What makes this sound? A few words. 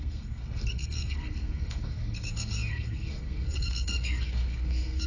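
animal call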